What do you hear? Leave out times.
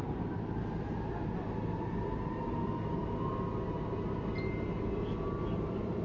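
Metro Manila MRT-3 train pulling out of a station, heard from inside the passenger car. A steady low hum runs under an electric motor whine that rises slowly in pitch as the train gathers speed.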